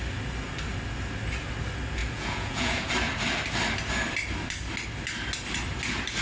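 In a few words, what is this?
forging hammer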